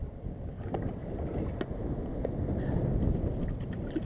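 Wind buffeting the camera microphone over the wash of surf, with a few light clicks and knocks as a plastic bait-bucket lid is handled.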